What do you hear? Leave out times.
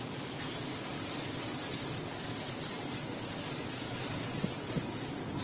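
One-gallon hand-pump sprayer's nozzle hissing out a fine mist.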